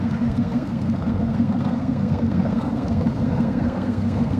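Old wooden runabout's V8 engine idling at the quay, a loud, steady, deep rumble with no revving.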